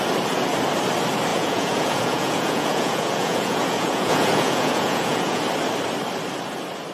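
Steady rush of flowing water, like a river or creek, fading out near the end.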